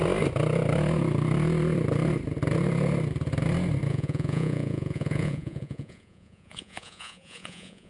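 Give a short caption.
Enduro dirt-bike engine labouring and revving up a steep rocky climb, growing louder as it comes closer.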